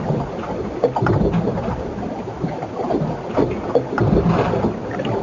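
Ambience of a wooden sailing ship at sea: a steady wash of water with scattered creaks and knocks from the hull at irregular moments.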